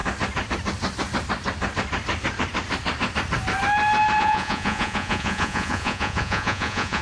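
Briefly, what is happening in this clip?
GWR Manor class two-cylinder 4-6-0 steam locomotive working a train at speed, its exhaust beating fast and evenly over the rumble of the coaches on the rails.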